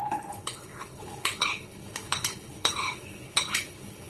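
A steel spoon clicking and scraping against a glass bowl and a nonstick pan as sliced onions are tipped into hot oil and spread out, about a dozen sharp, irregular clinks.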